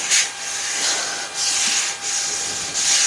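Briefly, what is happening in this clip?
A hand rubbing a sheet of paper laid over a gel printing plate, burnishing it down to pull a monoprint.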